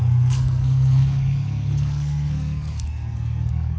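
A steady, low, even-pitched hum from a running engine or motor.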